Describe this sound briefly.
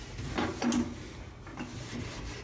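Microfiber towel wiping a black stovetop.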